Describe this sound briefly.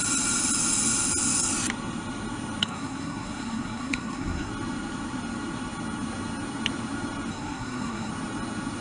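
Steady hiss.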